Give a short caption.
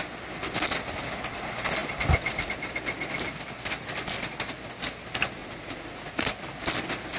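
Red fox chewing a chicken thigh and crunching through the bone.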